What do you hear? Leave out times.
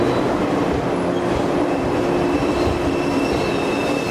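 JR East 189-series electric multiple unit rolling slowly past the platform as it pulls into the station, running on steadily.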